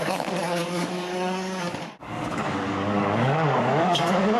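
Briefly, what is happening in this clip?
World Rally Cars' turbocharged four-cylinder engines revving hard at full attack, the pitch climbing and dropping rapidly through gear changes and lifts.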